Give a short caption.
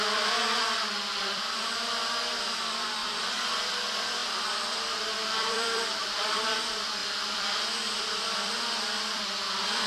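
JJRC X1 quadcopter's brushless motors and propellers buzzing as it hovers and manoeuvres, the pitch wavering constantly with the throttle. One louder swell late on.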